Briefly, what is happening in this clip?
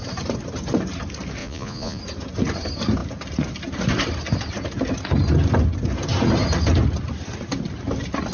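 Tippler pigeons cooing in the loft, with scattered knocks and shuffles on the woodwork.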